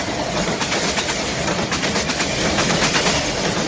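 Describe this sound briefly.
Toy freight train with container wagons running close past on plastic track, its wheels clattering rapidly and steadily over the rail joints.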